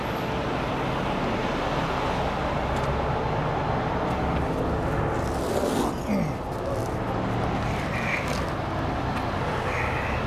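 Heavy tow truck engine idling steadily under freeway traffic noise; a passing vehicle's pitch drops about five and a half seconds in.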